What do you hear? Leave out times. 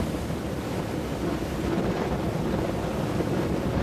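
Baltic Sea surf breaking continuously on the shore in rough, windy weather, with wind rumbling on the microphone.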